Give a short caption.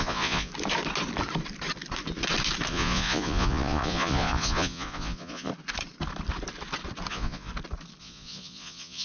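Crinkling, crackling and scraping as the glued battery cells of a 2015 13-inch MacBook Pro Retina are pried up and peeled off their adhesive, with scattered sharp clicks.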